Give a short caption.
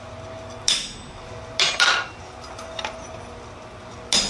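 Hammer striking a hand-held chisel set on a red-hot steel crowbar on the anvil, forging it back into shape.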